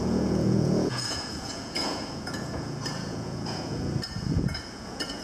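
Spoon and fork knocking and clinking against a ceramic plate, a string of separate sharp taps and scrapes.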